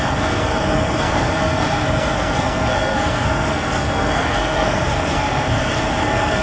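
Steady drone of workshop machinery: a constant hum with a held whine and a hiss behind it, unchanging throughout.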